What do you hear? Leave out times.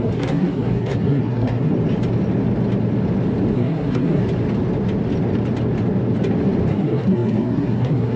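ALCO diesel locomotive heard from inside its cab, its engine running steadily under way, with scattered short clicks and knocks over the drone.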